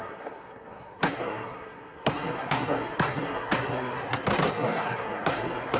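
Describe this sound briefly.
Daytime aerial firework shells bursting overhead: a string of sharp bangs, each trailing off in a rolling echo.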